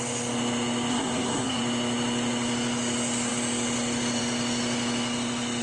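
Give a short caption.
Wood lathe running with a steady motor hum while a turning tool cuts the spinning hickory blank, the cutting hiss swelling and fading with each pass of the tool.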